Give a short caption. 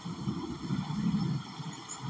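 Muffled, indistinct talking from two people, heard mostly as low-pitched voice sound.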